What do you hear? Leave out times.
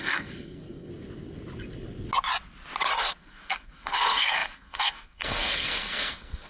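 A metal spoon scraping cooked rice out of a metal camping cook pot into a bowl, in a run of short scrapes. Before it, a sharp click.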